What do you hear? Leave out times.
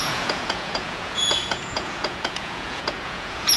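Downy woodpecker pecking at a dead branch stub.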